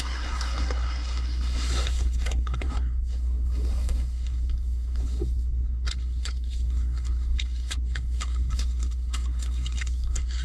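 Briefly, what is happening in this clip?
Handling sounds of camping gear: a run of light metal clicks and scrapes as a small folding metal stove is taken from a fabric pouch and unfolded.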